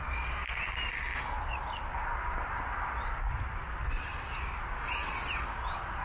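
Open-air ambience with a steady low rumble and hiss, broken by a short, sharp animal call about half a second in and a second brief call about four and a half seconds in.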